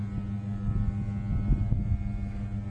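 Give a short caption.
Electric hair clipper running with a steady low buzz while cutting hair over a comb.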